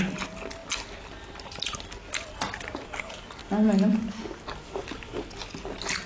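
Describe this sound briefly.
Several people eating a meal with their hands, with scattered chewing and lip-smacking clicks.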